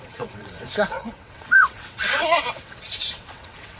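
Goats bleating: a few short calls about a second in, then a wavering, quavering bleat a little past the middle. A short, sharp high chirp just before it is the loudest sound.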